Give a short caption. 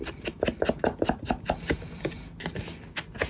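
Soft, quick scuffing strokes of an ink applicator rubbed and dabbed along the edges of card stock to ink them.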